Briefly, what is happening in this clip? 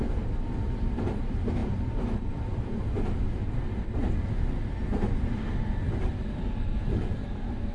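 Meitetsu 3100 series electric train running: a steady rumble with wheels clicking over rail joints and a steady motor whine.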